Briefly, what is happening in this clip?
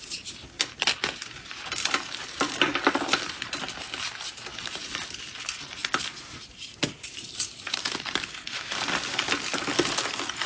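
Reformed gym chalk crushed and crumbled by hand: dense, crunchy crackling with many small sharp snaps as the blocks break into chunks and powder.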